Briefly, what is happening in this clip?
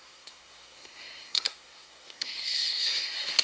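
Computer mouse clicks and keyboard key presses: scattered single clicks.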